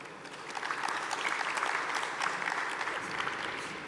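Audience applause, building about half a second in and dying away near the end.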